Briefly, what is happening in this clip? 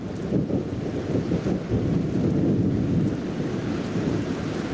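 Thunderstorm: a long, continuous roll of thunder rumbles and swells, over the steady hiss of heavy rain.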